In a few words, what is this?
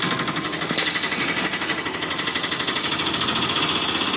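tractor engine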